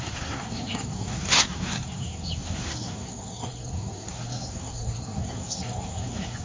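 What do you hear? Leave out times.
A fish trap being handled in shallow muddy water: a few sharp knocks and rustles.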